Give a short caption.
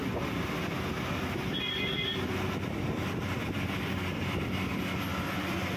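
Steady engine and road noise heard from inside a moving vehicle on a winding mountain road.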